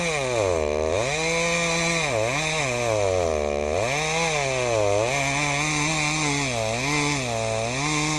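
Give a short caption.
Stihl MS 290 Farm Boss two-stroke chainsaw cutting through a log, its engine pitch rising and falling again and again as the throttle is worked and the chain bites into the wood.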